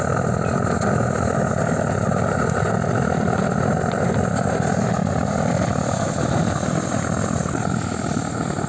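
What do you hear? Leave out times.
Blowtorch burning steadily as the cooking flame under a pan of frying mushrooms, a constant rushing noise.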